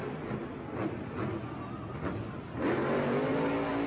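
Monster truck engine running, then revving up with a sharp rise in pitch about three seconds in and holding high.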